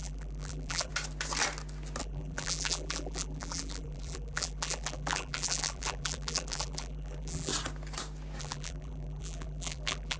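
A deck of tarot cards being shuffled by hand: a fast, irregular run of soft card clicks and riffles, over a steady low hum.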